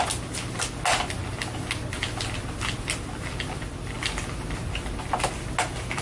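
Small scattered clicks and ticks of a screwdriver working a screw into the rocker's metal-tube and plastic frame, with one sharper click about half a second in.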